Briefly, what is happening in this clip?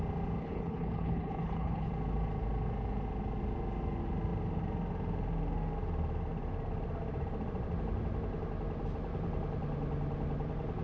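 City bus running along its route, heard on board: steady engine and drivetrain hum with whining tones that hold.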